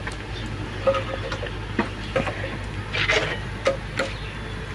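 Pieces of dry firewood knocking and clattering together as they are picked out of a woodpile by hand: irregular light knocks, about one a second, with a brief scrape about three seconds in.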